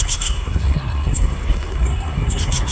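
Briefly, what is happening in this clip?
Birds trilling.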